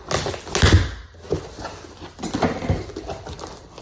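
Hands rummaging in an opened cardboard shipping box: irregular knocks and rustles of cardboard and packing material, the loudest knock about a second in.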